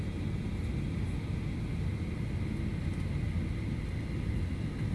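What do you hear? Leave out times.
Jet airliner taxiing, heard from inside the cabin: the engines run at low taxi power as a steady low rumble with a faint, even whine above it.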